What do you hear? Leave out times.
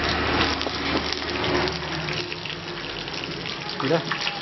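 Tempering of garlic, dried red chillies and curry leaves sizzling in hot oil in a kadai, a steady hiss.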